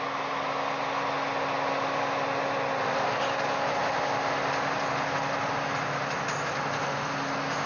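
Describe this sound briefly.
John Deere 9780i CTS combine harvester running steadily while cutting wheat: a constant engine drone under broad machinery noise, growing slowly louder as the combine comes closer.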